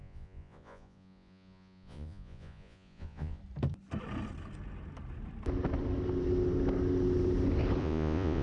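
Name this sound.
boat motor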